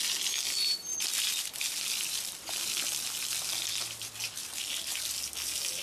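Water from a garden hose spraying onto a horse's wet coat: a steady hiss that drops out briefly a few times.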